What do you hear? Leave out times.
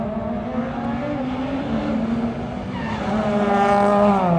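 Rally car engine revving hard and changing pitch as the car accelerates, brakes and turns round the stage.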